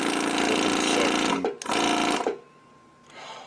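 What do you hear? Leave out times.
Hakko 470 desoldering station's vacuum pump running with a steady buzz, switched from the 802 desoldering gun.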